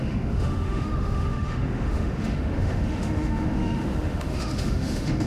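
Tram running on rails: a steady low rumble of steel wheels on track, with faint whines from the electric drive that come and go and a few sharp clicks near the end.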